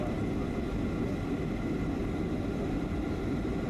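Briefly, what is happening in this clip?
Boeing 757-300 airliner heard from inside the passenger cabin during the descent for landing.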